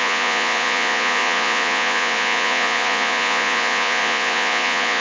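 Steady faint hum over a constant hiss, with no distinct event.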